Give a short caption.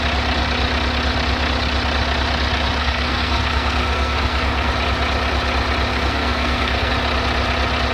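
Renault Kerax 320 DCi truck's six-cylinder diesel engine idling steadily.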